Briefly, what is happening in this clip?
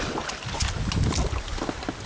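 Scattered clicks, rustles and a few low bumps of handling and movement in a grass-covered duck blind.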